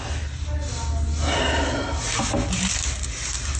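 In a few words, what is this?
piping bag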